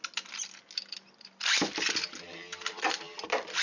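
Beyblade spinning tops launched from their ripcord launchers into a plastic stadium. After a few light clicks, a sudden loud rip and clatter comes about halfway through as the metal tops land and skitter spinning across the plastic bowl.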